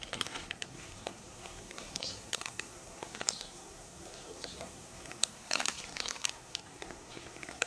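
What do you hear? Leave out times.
A Baby Ruth candy bar wrapper being handled, with irregular crinkling and crackling.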